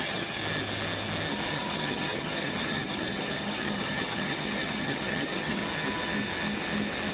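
Heavy big-game fishing reel working under the strain of a hooked Greenland shark: a steady mechanical whirr with a regular low pulse.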